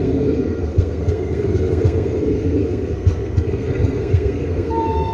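Passenger coaches of the Chhattisgarh Express running past close by at speed: a steady rumble with repeated clacks of the wheels over rail joints. A steady high whine joins in near the end.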